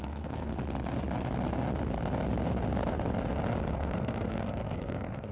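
Rocket engine firing: a loud, deep, steady rumble that dips briefly at the start, comes back up and holds, then begins to fade near the end.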